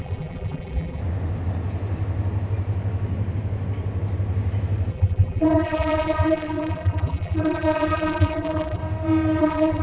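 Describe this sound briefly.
Bangladesh Railway diesel locomotive running with a steady low engine drone as it pulls its train out.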